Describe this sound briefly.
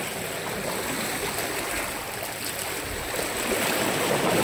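Black Sea surf washing onto the shore.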